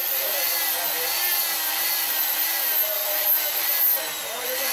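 Die grinder running at high speed with its burr in the bore of a small metal sleeve, grinding it out; a steady whine whose pitch wavers slightly as the burr is pressed against the metal.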